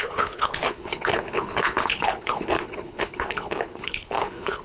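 A foil drink pouch crinkling and crackling close to the microphone as it is handled and its top worked open, in many quick irregular crackles.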